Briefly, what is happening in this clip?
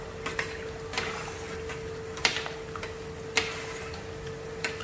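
Stirring rice and water in a stainless steel pot, the utensil giving irregular light clicks and taps against the pot's sides.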